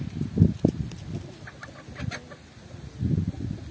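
Chickens clucking, a quick run of short notes about two seconds in, over low rustling and a couple of dull thumps near the start.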